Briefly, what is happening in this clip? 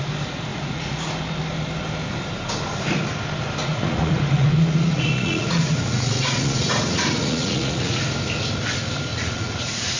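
Street food shop ambience: a steady hum of engines and traffic from the street outside, with scattered clinks of a metal spoon on a plate.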